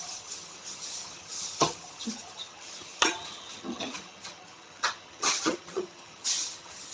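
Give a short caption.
Flour being worked through a wire-mesh sifter with a metal utensil.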